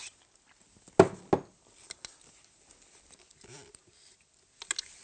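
Handling of an Eclair NPR 16mm film camera: two sharp clicks about a second in, then scattered lighter clicks and knocks as the camera is turned and its parts are worked.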